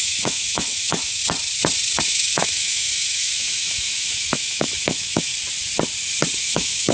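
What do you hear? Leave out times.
Small pointed chipping hammer tapping limestone to chip a pyrite nugget loose.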